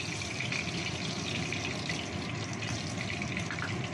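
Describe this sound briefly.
Kitchen range-hood extractor fan running with a steady rush, while oil heating in a wok crackles and sizzles lightly.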